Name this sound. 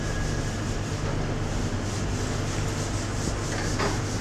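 kitchen noise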